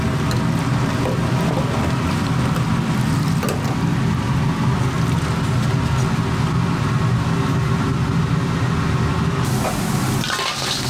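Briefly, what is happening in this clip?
Potato chips deep-frying in hot oil, a steady sizzle with scattered clicks over a low steady hum.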